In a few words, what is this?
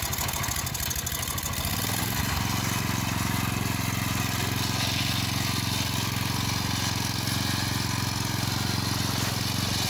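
boat engine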